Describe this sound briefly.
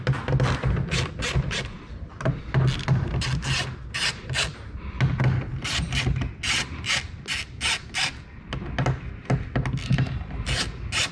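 Small hand ratchet clicking in quick runs as the 4 mm cap bolts holding a race car fuel cell's access plate are backed out.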